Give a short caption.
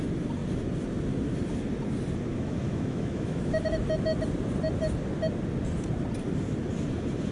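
Strong wind buffeting the microphone on a surf beach.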